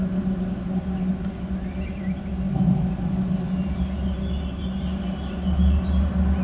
a pipe through ones of the concrete supports of the koroški (corinthian) bridge, presumably there to diminish wind resistance.
Slovenia, 16 June 2012, ~15:00